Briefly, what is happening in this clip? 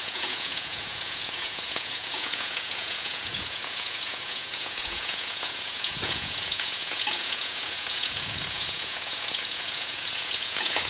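Turbot fillet, sage leaves and Norway lobster tails frying in butter in a nonstick pan: a steady sizzle, with a few faint clicks here and there.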